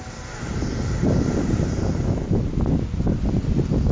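Wind buffeting the microphone outdoors, an uneven low rumble, with some rustling and a couple of faint clicks near the end.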